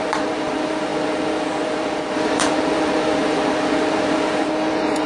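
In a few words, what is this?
TIG welder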